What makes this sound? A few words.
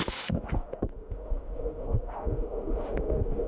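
water splashing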